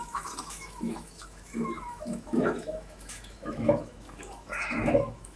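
Water running from a bottled-water dispenser's tap into a glass, heard as a string of separate short sounds about once a second.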